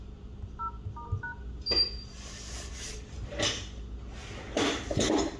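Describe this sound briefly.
A smartphone's dial pad giving touch-tone key beeps.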